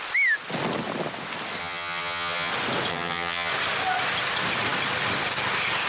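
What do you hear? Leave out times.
Steady heavy rain falling on a street.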